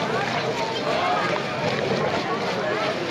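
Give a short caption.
A pack of foxhounds squabbling over food, a dense unbroken chorus of many overlapping whines and yelps.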